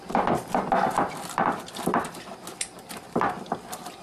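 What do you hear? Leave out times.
A hand pressing sticky marshmallow-coated rice cereal down into a glass baking dish.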